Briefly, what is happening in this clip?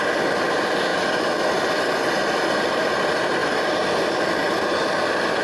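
MSR Dragonfly white-gas stove burning steadily at full output under a pot of water, a loud, even roar from its pressurised burner.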